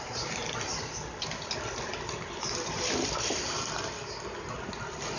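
A puppy chewing and mouthing, with small clicks and one short, louder noise about three seconds in.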